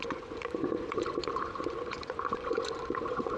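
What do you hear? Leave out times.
Underwater sound picked up by an action camera while snorkeling over a coral reef.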